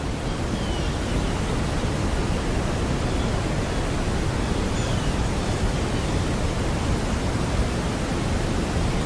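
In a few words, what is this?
noise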